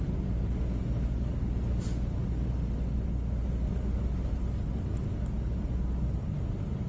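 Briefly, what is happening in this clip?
A car driving at road speed: a loud, steady low rumble of tyre and engine noise.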